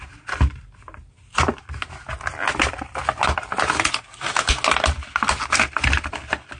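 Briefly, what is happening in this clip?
A die-cast toy car's clear plastic blister pack being torn open by hand from its cardboard backing card.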